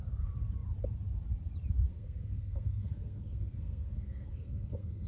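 Outdoor ambience: a steady low rumble of wind on the microphone, with a few faint, short bird chirps.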